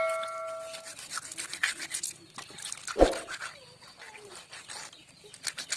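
A knife scraping scales off small river fish on a wet stone slab, in a run of quick rasping strokes. A ringing metal tone fades out within the first second, and there is a single loud knock about three seconds in.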